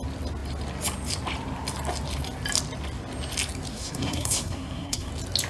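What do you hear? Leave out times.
Close-miked eating of instant noodles.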